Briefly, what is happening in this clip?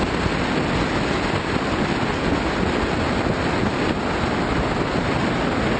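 Loud, steady wind rushing over the microphone of a camera mounted on a moving Ducati Multistrada motorcycle, with the bike's engine running beneath it.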